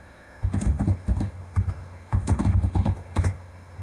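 Typing on a computer keyboard: two quick runs of key clicks, the first about half a second in and the second just past the middle.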